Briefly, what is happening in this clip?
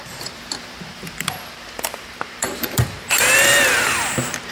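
Cordless drill-driver running the brake rotor's retaining screws into a rear wheel hub.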